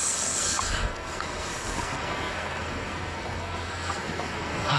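Outdoor water ambience: wind buffeting the microphone over lapping water, with a low steady hum and a brighter hiss in the first two seconds. A short voiced exclamation comes near the end.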